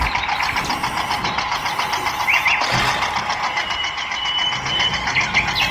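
Small electric gear motor of a homemade toy tipper trailer running with a fast, even ticking as it raises the bed and tips out its load.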